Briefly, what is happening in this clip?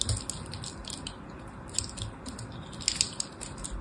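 Utility knife blade cutting into a dry, crumbly block of pressed soap chunks: quiet, irregular crisp crunches and crackles as pieces break away, with a few dull low bumps.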